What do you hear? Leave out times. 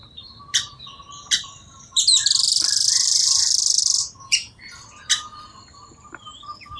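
Blue nuthatch calling.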